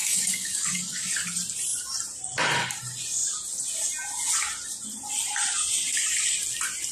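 A hand swishing and stirring a wet mixture of water, sugar, eggs and oil in a large bowl to dissolve the sugar. There is one sharp knock about two and a half seconds in.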